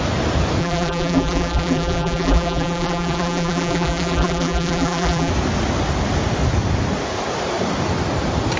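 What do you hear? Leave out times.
Rushing water, loud and steady with a deep rumble.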